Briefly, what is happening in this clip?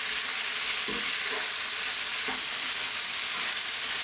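Freshly added raw chicken breast pieces sizzling in hot oil in a nonstick skillet with potatoes and onions, a steady frying hiss on a fairly vibrant heat. A spatula stirs the pan, scraping against it a few times.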